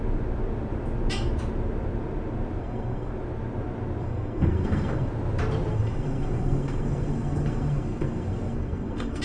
Mississippi Parking Garage Elevator, Lawrence, Kansas, USA - MS Parking Garage Elevator
Recording of trip on elevator in Mississippi Parking Garage